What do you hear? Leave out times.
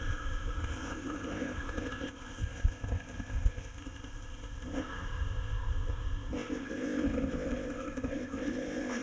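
Dirt bike engine revving up and down as the throttle is worked along a rough trail, its pitch rising and falling over and over.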